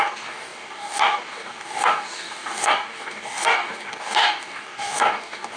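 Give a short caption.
Chef's knife slicing a carrot on a plastic cutting board.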